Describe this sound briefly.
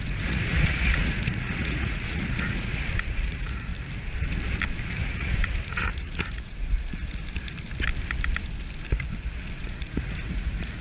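Skis hissing and scraping over late-season snow on a downhill run, with scattered crackles as the edges bite. Under it, a low rumble of wind on the microphone.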